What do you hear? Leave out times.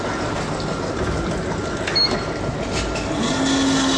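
Nescafé Alegria drinks vending machine dispensing into a mug. After a click.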